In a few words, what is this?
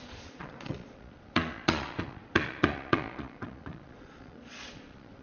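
hammer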